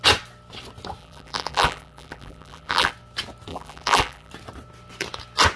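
Scratch-off lottery tickets being torn one at a time from a pack along their perforations: five short, sharp tears about every second and a half.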